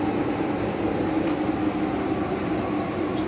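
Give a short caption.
Steady rumble of an MTR M-Train subway car running through a tunnel, wheels on rail and running gear heard from inside the car, with a constant low drone under it and a few faint ticks.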